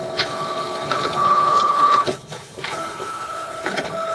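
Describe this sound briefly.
HP Officejet all-in-one running a copy job: its drive motors whine steadily in two runs with a short pause between, with a few clicks from the mechanism.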